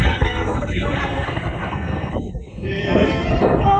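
Voices singing long held notes with a wobbling vibrato, the sound of hymn singing at the graveside.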